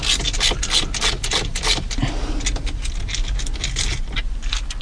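Phillips screwdriver turning out a small screw from plastic dashboard trim: a quick, irregular run of light clicks and scratchy ticks as the bit works in the screw head.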